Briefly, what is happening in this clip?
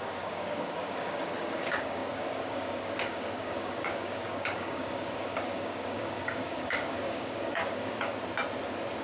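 Chicken stewing in soy-seasoned stock in a nonstick wok, the liquid simmering steadily.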